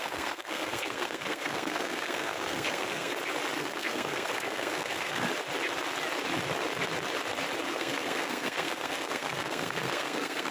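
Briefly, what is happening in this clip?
Heavy rain falling steadily, a dense even hiss of drops striking surfaces.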